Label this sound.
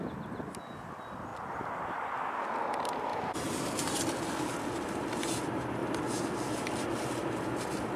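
traffic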